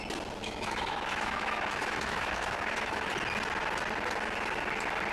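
Spectators applauding the end of a badminton rally. The clapping starts about half a second in, just after a single sharp knock, and carries on steadily.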